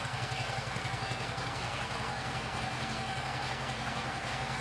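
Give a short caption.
A 2014 Harley-Davidson Ultra Classic's air-cooled Twin Cam 103 V-twin, fitted with a Vance & Hines exhaust, idling steadily with an even, fast low pulse.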